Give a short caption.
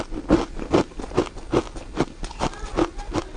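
Ice cubes dusted with matcha powder being bitten and chewed, a dense, continuous run of sharp crunches and cracks as the ice breaks between the teeth.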